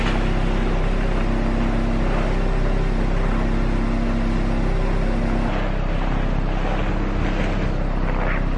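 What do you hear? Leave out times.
Car engine idling steadily, warming up after a remote start in deep cold.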